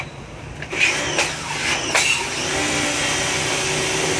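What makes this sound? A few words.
pressure washer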